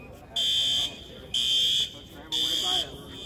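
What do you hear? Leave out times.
Fire alarm horns (System Sensor and Gentex horn/strobes) sounding the temporal code 3 evacuation signal: three short high blasts.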